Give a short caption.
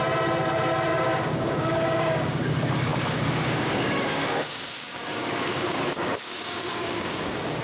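Approaching EMD SD40-2 freight locomotive's multi-chime air horn blowing long blasts for a grade crossing, over the rumble of the train.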